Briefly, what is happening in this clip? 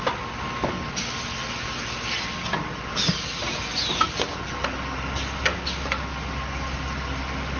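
Semi-automatic toilet paper roll packing machine running, with a steady hum and a faint high tone, scattered clicks and knocks from its mechanism, and several short hisses of air from its pneumatic cylinders.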